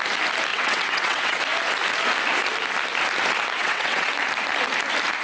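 Studio audience applauding steadily, a dense patter of many hands clapping at once.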